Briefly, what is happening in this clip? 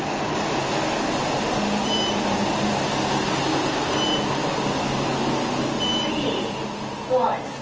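Otis Series 5 scenic elevator car travelling down.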